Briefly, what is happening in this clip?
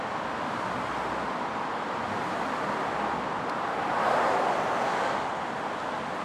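Steady urban street traffic noise.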